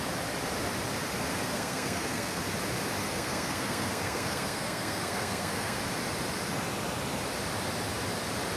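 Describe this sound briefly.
Velo de Novia waterfall, a tall cascade, with its falling water rushing in a steady, unbroken roar.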